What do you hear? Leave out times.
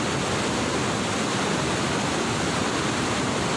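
Steady rush of brown floodwater churning through and below a river barrage's gates.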